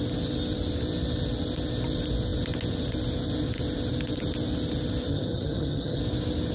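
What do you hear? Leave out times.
Wood fire of sticks and logs burning in an outdoor steel fireplace, crackling with many small irregular pops over a steady background hum.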